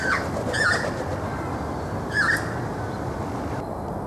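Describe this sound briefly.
Australian magpies giving short calls.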